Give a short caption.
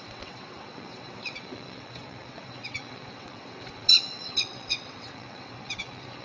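Grey-headed lapwings giving sharp, high calls in quick clusters of two to four notes, the territorial alarm calls of a breeding pair.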